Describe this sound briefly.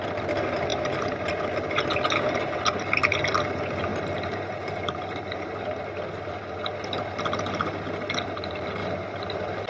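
Pillar drill running with an end mill cutting a Woodruff key slot into a metal shaft from a 1955 Fordson Major tractor: a steady motor hum under a crackling, hissing cutting noise.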